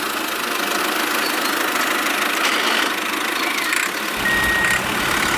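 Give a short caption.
Toy tractor's rock-drill bit grinding into gravel with a steady rattling noise.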